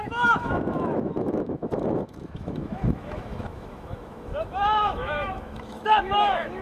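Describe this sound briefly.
Men's voices shouting across a soccer pitch during play.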